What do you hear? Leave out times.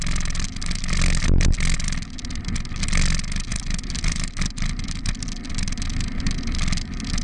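Steady rumble and wind noise of a bicycle ride, heard through a camera moving along a brick-paved cycle path, with car traffic on the road alongside.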